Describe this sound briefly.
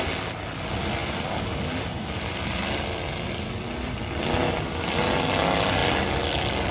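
Several demolition derby trucks' engines revving hard at once, their pitches rising and falling as they spin their tyres, with a few sharp bangs of trucks colliding.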